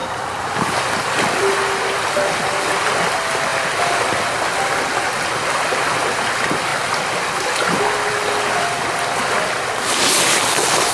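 Steady rush of running water. About nine and a half seconds in, loud footsteps squelch through wet mud on a trail.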